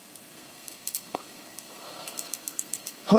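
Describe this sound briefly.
Small metal parts of a disassembled balisong (washers, pivot screws and handle pieces) clicking lightly as they are handled.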